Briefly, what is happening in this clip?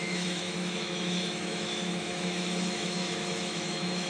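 Table saw running, its blade ripping along the edge of a board held in a plywood jointing sled.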